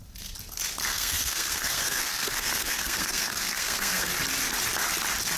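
Audience applauding, a dense spread of hand claps that swells in about half a second in and then holds steady.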